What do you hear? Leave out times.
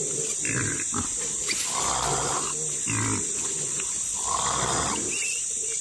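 Trapped wild hogs grunting.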